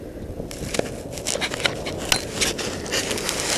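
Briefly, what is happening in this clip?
A climber's boots crunching and scraping on snow and rock.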